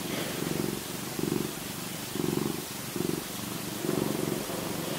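Domestic cat purring softly, the purr pulsing in an even rhythm of breaths in and out.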